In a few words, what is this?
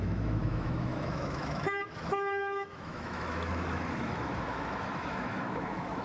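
car horn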